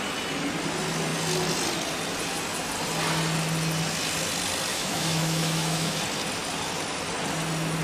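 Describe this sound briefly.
GN1280 laser cutting machine at work on cloth.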